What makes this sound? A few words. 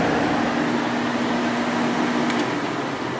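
air conditioner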